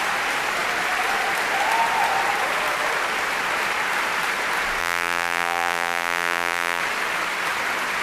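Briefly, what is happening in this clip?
A large concert audience applauding at the close of an orchestral performance: steady, dense clapping that holds at an even level throughout.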